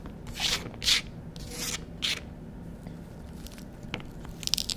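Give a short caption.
A pomegranate being pulled apart and its seeds picked out by hand: irregular short tearing and crackling sounds of rind, pith and seed clusters.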